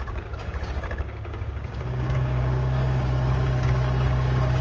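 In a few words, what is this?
diesel engine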